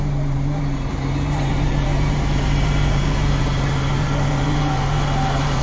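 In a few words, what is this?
bus engine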